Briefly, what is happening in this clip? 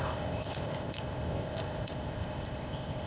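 Handling noise from a 2005 Dodge Caravan's plastic instrument-cluster housing: scattered clicks and light knocks.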